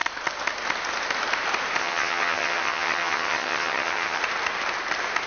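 Audience applause: many hands clapping at once, starting suddenly and holding steady.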